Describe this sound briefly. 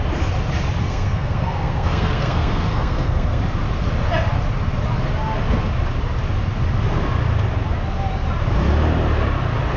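Vehicle engine idling close by, a steady low rumble, with street traffic around it.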